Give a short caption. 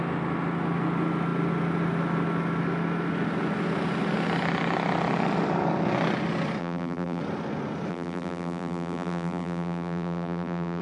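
A pressure washer running steadily, its engine and pump humming under the hiss of water jets from a rotary surface cleaner on concrete.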